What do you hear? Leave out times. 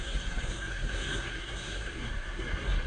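Water rushing and splashing in the wake of a sailboat under way, with wind buffeting the microphone as a steady low rumble.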